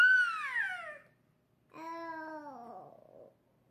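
Toddler babbling: a loud, high-pitched squeal that slides down in pitch over about a second, then after a short pause a lower vocal sound that also falls and trails off after about a second and a half.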